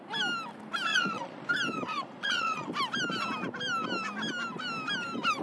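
A flock of gulls calling: many short cries, each falling in pitch, several a second and overlapping one another.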